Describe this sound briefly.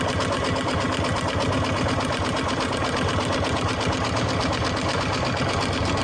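Baby Lock Solaris embroidery machine stitching a tack-down outline through thick layers of fabric and batting, slowed down to about 500 stitches a minute: a steady, rapid, even run of needle strokes.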